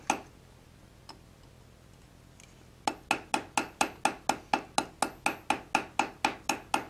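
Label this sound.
hammer on anvil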